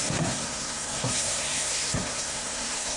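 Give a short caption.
Steak sizzling on the hot sear plate of a Ninja Foodi air fryer oven.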